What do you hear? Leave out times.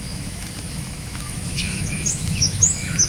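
Wild birds chirping.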